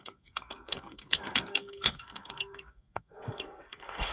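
Via ferrata carabiners clicking and clinking against the steel safety cable and each other: a quick, irregular run of sharp metallic clicks over the first three seconds, with a few more after.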